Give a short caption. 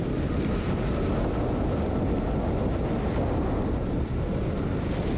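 Steady wind rumbling on the action camera's microphone while riding, with 26x4-inch Maxxis Minion fat tyres rolling over wet, slushy pavement.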